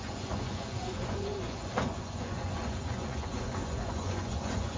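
Narrow-gauge steam train under way, heard from a carriage behind the Double Fairlie 0-4-0+0-4-0 locomotive Earl of Merioneth: a steady rumble and rattle of the coaches running over pointwork, with a sharp clank about two seconds in.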